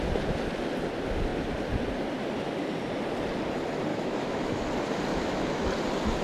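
River water rushing steadily as it spills over a low concrete weir, with light wind buffeting the microphone.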